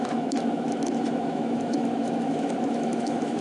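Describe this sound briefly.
Light, scattered clicks and ticks of a screwdriver tightening the small screws that hold the throttle plate to the throttle shaft inside a Honda XR650R carburettor's bore, over a steady low hum.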